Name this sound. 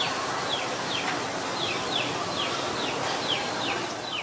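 rooster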